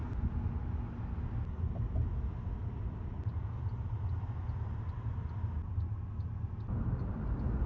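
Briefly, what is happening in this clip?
Road and engine noise heard from inside a moving car's cabin.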